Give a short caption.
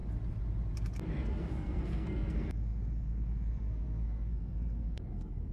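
Road and engine noise heard inside the cabin of a moving car: a steady low rumble with a few faint clicks.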